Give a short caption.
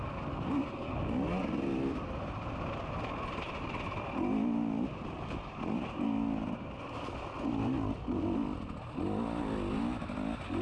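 Enduro motorcycle engine being ridden through a test, the throttle opening and closing in short bursts again and again, the pitch rising with each burst before dropping away.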